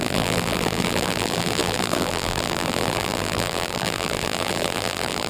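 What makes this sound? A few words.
ocean waves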